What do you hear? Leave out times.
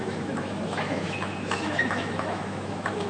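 Table tennis rally: a string of faint, sharp ticks as the ball is struck by the bats and bounces on the table, over a low steady hall hum.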